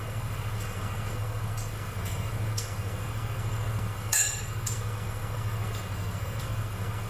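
A metal spoon clinking against an aluminium pot while eating soup: one clear ringing clink about four seconds in and a few faint clicks. A steady low hum runs underneath.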